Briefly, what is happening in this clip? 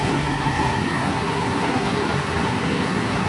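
Tracked rice combine harvester running steadily while cutting: the diesel engine and threshing machinery make a constant low note with a steady whine above it.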